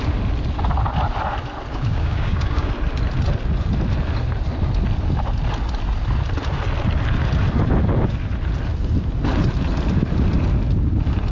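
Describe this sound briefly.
Heavy wind rush on the microphone of a mountain bike descending fast, mixed with the tyres rolling and crackling over a loose gravel trail.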